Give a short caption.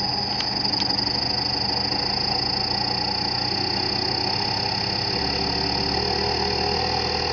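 Three-phase induction motor fed by a home-built inverter drive (IRAMS power module, STM8 controller), starting up. It gives a sudden steady high-pitched switching whine, with a lower hum that climbs gradually in pitch as the drive ramps the motor up toward 50 Hz.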